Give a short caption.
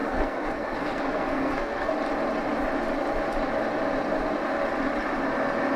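Baby Axelson engine lathe running, its spindle and headstock gearing giving a steady hum and whine, set to a reduced spindle speed of about 473 rpm.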